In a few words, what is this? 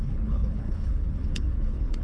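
car engine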